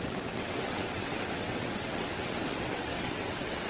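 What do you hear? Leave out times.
Waterfall.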